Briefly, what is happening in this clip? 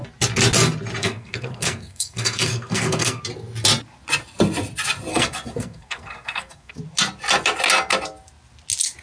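Hard objects being handled: irregular clicks, knocks and rattles, with short quiet gaps between them.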